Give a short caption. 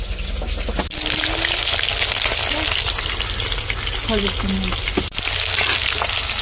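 Spice-coated fish pieces frying in hot ghee in an iron karahi, sizzling and spitting. The fish went into the pan still wet from washing, so the water makes the fat crackle.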